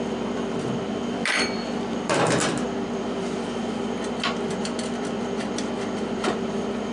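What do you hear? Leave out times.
Tools clicking and knocking on a push-mower engine as the carburetor is being unbolted.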